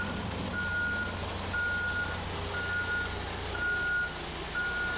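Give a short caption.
Front-loader garbage truck backing up.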